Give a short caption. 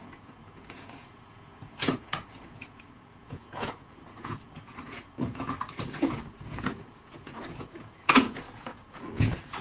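A cardboard laptop box being handled and opened by hand: scattered taps, knocks and scrapes of cardboard.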